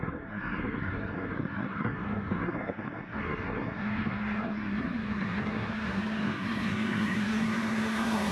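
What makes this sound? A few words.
airplane engine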